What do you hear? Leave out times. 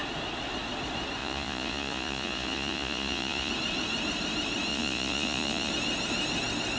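ScotRail Class 380 electric multiple unit running toward the station, its rumble growing louder as it nears.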